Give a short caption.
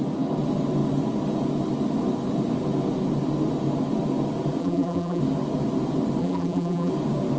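Steady low hum and rush of indoor room noise, unchanging throughout, with no distinct events.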